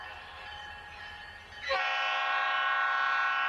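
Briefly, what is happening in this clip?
Air horn of an EMD SD40-2 freight locomotive sounding for a grade crossing on its approach. There are three blasts.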